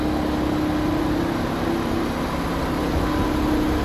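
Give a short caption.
A DAF XF106's Paccar 510 hp Euro 6 straight-six diesel engine idling steadily, with an even hum and no change in revs.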